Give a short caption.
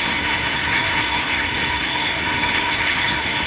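Band saw running steadily, its blade cutting a small square notch into a wooden block.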